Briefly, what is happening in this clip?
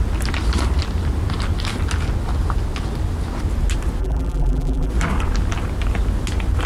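Clear plastic sheeting crinkling and crackling in short, scattered bursts as it is handled and tugged over a log, over a low steady background rumble.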